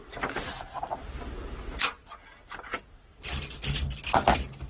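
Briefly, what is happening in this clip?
Side cutters snipping small plastic model-kit parts off the sprue.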